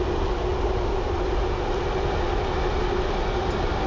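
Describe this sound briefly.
Bicycle riding along a road: a steady rolling rumble of tyres and wind.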